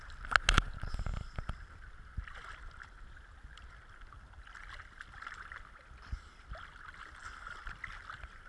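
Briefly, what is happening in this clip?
Sea water sloshing and splashing around a camera floating at the surface among small waves, with sharp splashes.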